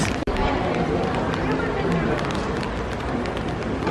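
Pedestrian street ambience: indistinct voices of passers-by and walking footsteps over a steady hiss, with a few faint clicks. The sound drops out briefly about half a second in, just after a voice trails off.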